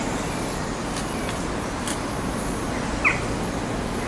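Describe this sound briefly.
A few short bird chirps, one at a time, over a faint steady background of outdoor noise.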